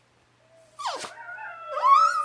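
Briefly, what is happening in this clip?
Two dogs howling together: a small dog howls along with another dog in long wavering howls that slide down in pitch.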